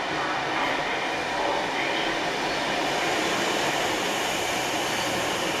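Electric suburban train at a station platform, a steady noise with no distinct clanks or squeals.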